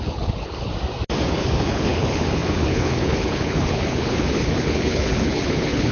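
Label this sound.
river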